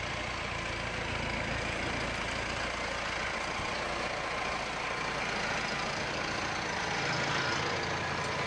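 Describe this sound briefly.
Massey Ferguson 5711 tractor's four-cylinder diesel engine running steadily under load as it tows a trailer of wrapped silage bales with another bale on the front loader.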